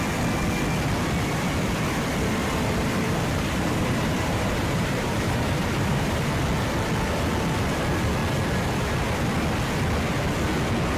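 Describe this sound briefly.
Salvo of BM-21 Grad multiple rocket launchers firing: a loud, continuous rushing roar as rockets launch in rapid succession.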